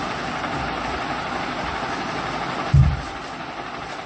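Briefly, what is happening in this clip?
Steady mechanical hum.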